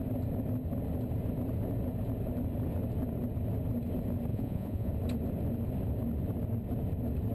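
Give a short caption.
Class 14 diesel-hydraulic locomotive running along the line, its engine giving a steady, deep drone as heard from inside the cab.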